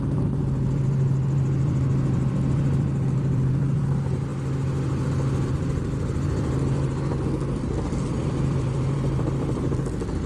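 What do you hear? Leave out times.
Helicopter in flight heard from inside the cabin: engine and rotors running steadily and loudly, with a strong low hum that holds one pitch throughout.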